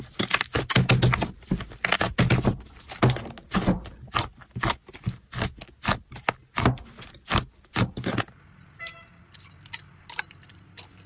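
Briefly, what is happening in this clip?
Hands squeezing and stretching slime in a bowl: rapid wet clicks and pops of trapped air bursting.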